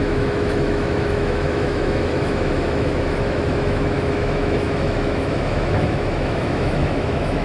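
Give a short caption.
Heavy diesel engine of a John Deere log skidder running steadily as it drives slowly past, with a steady whine over the engine note.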